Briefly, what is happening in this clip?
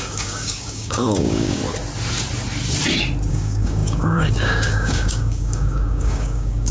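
Small clicks, taps and scrapes of hard plastic and carbon parts being handled as a screw and rear stabilizer plate are fitted to a Mini 4WD car chassis.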